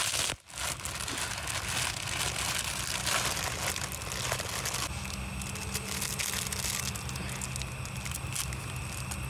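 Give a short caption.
Plastic instant-noodle seasoning packets being torn open, squeezed and crinkled by hand.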